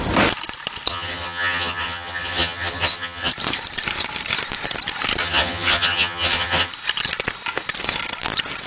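Chicken pieces sizzling and crackling in an uncovered pan, with sharp clicks from a wooden spatula stirring them. The sound is dense and high-pitched, with little low end.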